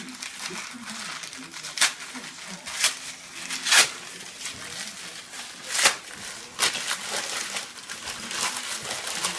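Plastic packaging on a dog's ball launcher crinkling and crackling as it is handled, with sharp crackles at about 1.5, 2.5, 3.5, 5.5 and 6.5 seconds in.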